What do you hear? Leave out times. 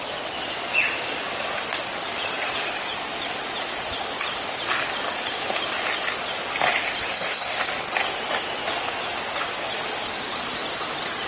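Insects trilling steadily in the vegetation: a constant high whine with a pulsing, slightly lower trill over it, and brief chirps now and then.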